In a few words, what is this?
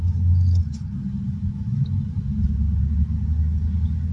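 car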